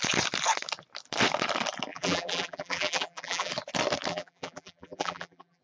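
Plastic trading-card pack wrapper crinkling and crackling as it is handled in gloved hands: dense for about four and a half seconds, then a few scattered crackles.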